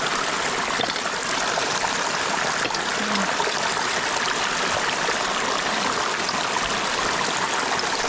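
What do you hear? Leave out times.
Water flowing steadily in a canal, a continuous rushing noise, with a few faint knocks now and then.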